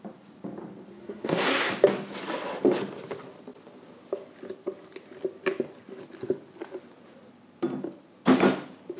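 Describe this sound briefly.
Spatula scraping thick date caramel out of a plastic Vitamix blender jar into a small glass bowl: intermittent scrapes and soft knocks.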